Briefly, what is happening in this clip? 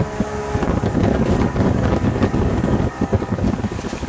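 Water splashing and lapping beside a boat for the first part.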